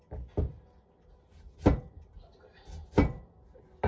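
Heavy cleaver chopping through daikon radish and striking the cutting board: about five sharp knocks, two in quick succession near the start, then roughly one a second.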